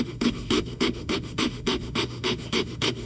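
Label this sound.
touchstone scratching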